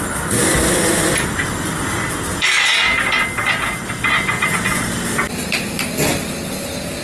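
A long flat steel bar scraping and clanking against a steel wheel hub: a loud ringing scrape about two and a half seconds in, then a rattle of quick metallic knocks, over a steady mechanical hum.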